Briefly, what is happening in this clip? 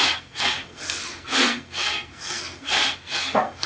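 A man's forced breathing during a Pilates single-leg stretch: short, sharp exhalations in pairs, two for each knee pull.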